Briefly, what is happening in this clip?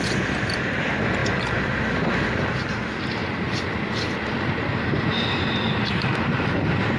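Birds chirping in two short bursts of quick falling notes over a quiet outdoor background.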